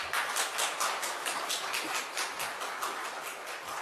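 Audience applauding: the clapping swells quickly at the start, then holds steady as dense, irregular claps.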